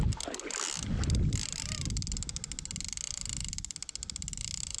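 Spinning fishing reel being cranked under load, reeling in a hooked bull shark: a fast, even clicking from about two seconds in. Two low thuds in the first second and a half.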